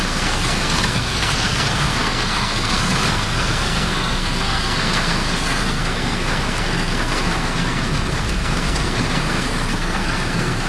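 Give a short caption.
Heavy rain drumming on a car, heard from inside the cabin over a steady low rumble of the car and traffic on the wet road.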